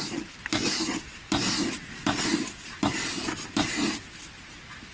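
Crivit folding pocket knife blade drawn along a strop loaded with green chromium oxide compound: six faint scraping strokes, evenly spaced a little under a second apart, stopping about four seconds in.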